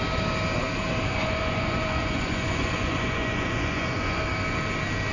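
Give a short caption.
Steady rushing noise with a high, even whine from a jet airliner running on the airport apron.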